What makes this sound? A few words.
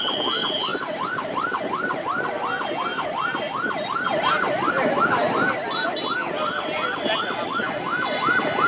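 siren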